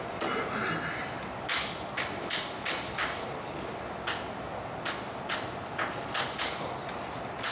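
Chalk writing on a blackboard: an irregular run of sharp taps and short scratches as each stroke hits the board, some coming in quick bunches of two or three.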